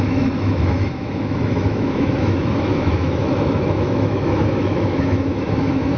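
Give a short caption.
A train running past at close range: a steady, loud rumble of wheels on the rails.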